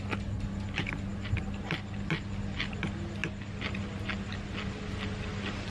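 Metal spoon and fork clinking and scraping against a glass plate of rice, in irregular sharp clinks, over a steady low hum.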